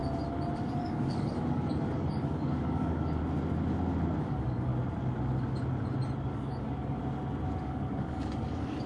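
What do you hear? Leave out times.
Neoplan AN459 articulated city bus with a Caterpillar C9 diesel engine and ZF Ecomat automatic transmission, heard from on board while it runs.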